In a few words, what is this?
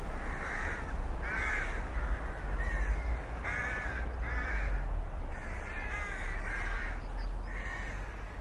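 rook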